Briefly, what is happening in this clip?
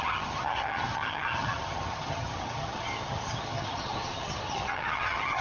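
Common moorhen calling: two runs of short, harsh, clucking notes.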